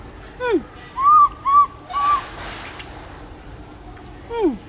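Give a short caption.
Baby macaque crying for its mother with short, arched coo calls, some single and some in quick runs of two to four.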